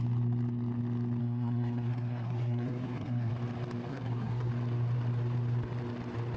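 High-voltage electrical arc burning across substation conductors: a loud, steady, low buzzing hum with crackling noise over it, fading out near the end.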